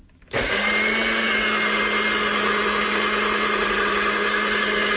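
Personal bullet-style blender switched on about half a second in, its motor running steadily at full speed as it blends a brown liquid in the upside-down cup.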